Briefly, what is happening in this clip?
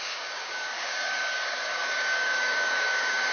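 CV1981 heat gun with a reflector nozzle blowing hot air.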